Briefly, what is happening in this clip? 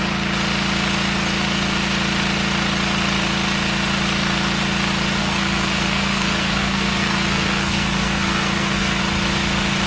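Pressure washer engine running steadily under the hiss of a high-pressure water jet blasting a concrete sidewalk edge.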